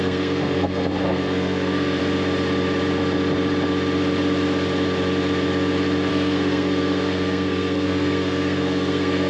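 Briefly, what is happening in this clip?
Yamaha FJR1300 motorcycle's inline-four engine running at a steady cruising speed, its pitch holding level, with wind rushing over the microphone.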